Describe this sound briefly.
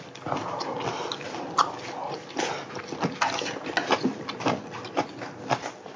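Eating sounds of braised oxtail being chewed and bitten off the bone.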